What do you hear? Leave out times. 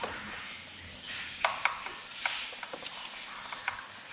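Irregular clicks and metal taps of hand tools and parts while a thermostat is being refitted.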